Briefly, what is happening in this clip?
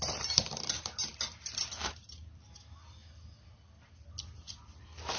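Steel spiral dough hooks of a hand mixer clinking against each other in a few short bursts as they are handled.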